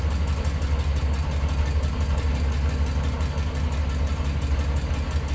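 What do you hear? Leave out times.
Boat engine idling steadily, a low, even drone.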